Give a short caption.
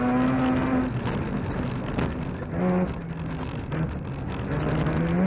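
Mazda RX2 rally car's rotary engine, heard inside the cabin, pulling hard at full throttle along a gravel stage.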